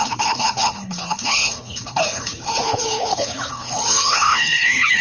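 Toddler laughing hard in quick repeated bursts of giggles, which turn about four seconds in into a long, high-pitched squeal of laughter.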